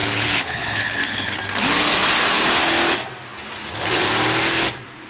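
Mini monster truck's engine revving in repeated hard bursts, the pitch climbing with each blip. It is loudest in a full-throttle stretch about one and a half seconds in and another about three and a half seconds in, dropping off sharply in between.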